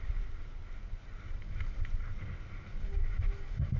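Wind rumbling on the microphone of a helmet-mounted camera while a mountain bike rolls over a rough forest trail, with knocks from the bumps and a heavier jolt near the end.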